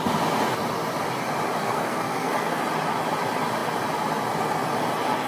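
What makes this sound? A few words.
propane torch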